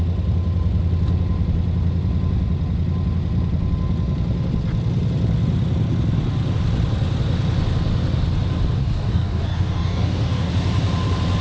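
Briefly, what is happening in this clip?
1949 Ford F1's flathead V8 with Offenhauser heads idling steadily.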